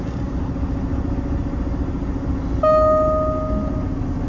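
Semi truck's diesel engine running steadily. About three seconds in, a single loud ringing tone starts sharply and fades away over about a second.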